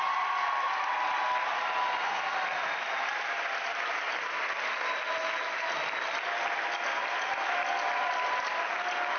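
Audience applauding steadily, with voices cheering and shouting over the clapping.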